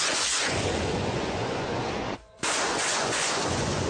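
Truck-mounted multiple rocket launcher firing a salvo: a loud, continuous rush of launches that breaks off briefly about two and a half seconds in, then resumes.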